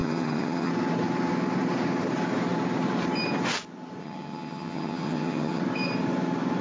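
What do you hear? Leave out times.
BM18-2S diode laser hair removal machine running with a steady hum from its cooling system.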